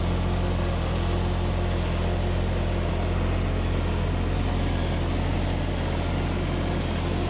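John Deere tractor's diesel engine running steadily and loudly under load as it passes close over the ground-level microphone, towing a loader wagon through the grass swath.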